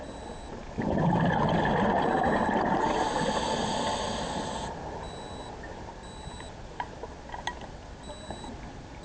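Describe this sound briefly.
Scuba diver breathing through a regulator underwater.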